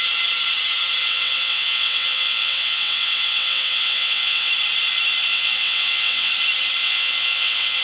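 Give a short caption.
Four Märklin model SBB Re 6/6 and Ae 6/6 electric locomotives with ESU sound running together under a heavy ore train.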